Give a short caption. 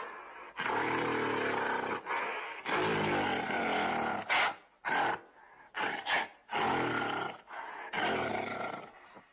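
Gorilla vocalizing: a run of loud roars and short grunts broken by brief gaps.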